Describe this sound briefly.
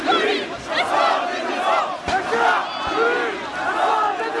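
A large crowd shouting together in many voices. The sound swells and falls in a steady beat, like a chant.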